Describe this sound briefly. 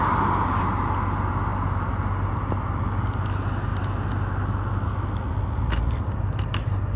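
A car passing on the road.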